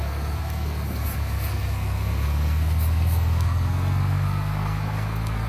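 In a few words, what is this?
car engine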